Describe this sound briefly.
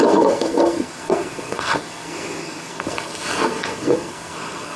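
Small plastic LOZ micro building bricks clicking and rubbing as the parts of an assembled figure are pressed together and turned in the fingers.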